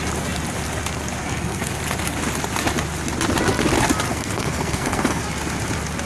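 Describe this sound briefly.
A flock of domestic pigeons cooing as they feed on scattered grain.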